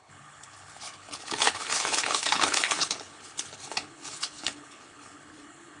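Clear plastic bag of salt crinkling as a teaspoon is dug into it, a dense crackle for about two seconds, followed by a few separate crackles.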